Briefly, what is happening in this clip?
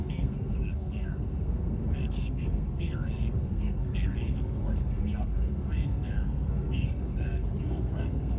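Steady, loud engine and road noise inside a moving semi-truck's cab, with a man's voice talking over it.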